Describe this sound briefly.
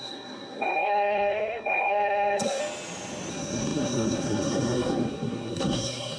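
Electric train departing.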